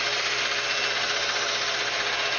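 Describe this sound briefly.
Bandsaw running and cutting through a board, a steady sawing hiss over the motor's hum.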